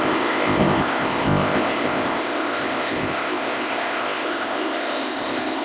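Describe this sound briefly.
ICE 3 high-speed train close by, its fans and electrical equipment running with a steady whir, a low hum and faint high whines.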